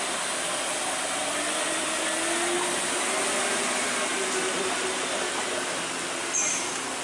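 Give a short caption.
Heavy rain hissing steadily on a wet road, with trucks and cars running past on the wet surface.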